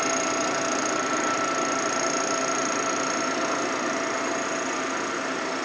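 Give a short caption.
Vertical milling machine running a cutter across the cylinder deck of a 1961 Harley-Davidson panhead's aluminium engine case, facing it flat: a steady machining noise with a constant whine and a thin high ring.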